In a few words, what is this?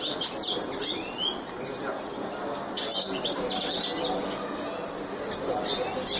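canary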